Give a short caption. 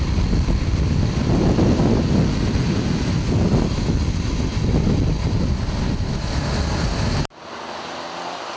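Motorcycle engine running at road speed with heavy wind rush on the microphone, heard from the rider's own bike.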